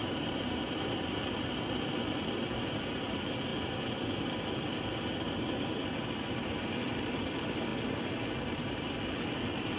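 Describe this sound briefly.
Propane torch flame burning steadily, a constant rushing noise, as it heats a steel tube fitting toward silver-soldering temperature.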